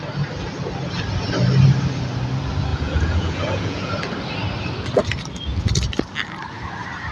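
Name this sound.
vehicle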